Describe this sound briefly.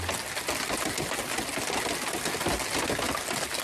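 Rain pattering on a truck camper's roof and the tarp over it, heard from inside, with many irregular drop ticks.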